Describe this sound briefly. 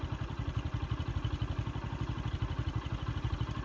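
A vehicle engine idling steadily: a constant low rumble that does not rise or fall, with no separate knocks or calls standing out.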